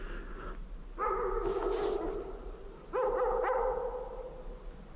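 A dog howling faintly in two long drawn-out calls, the first starting about a second in and the second about three seconds in.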